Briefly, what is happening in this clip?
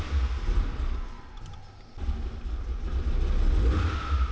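VW VR6 turbo engine running through a DTM exhaust and being revved.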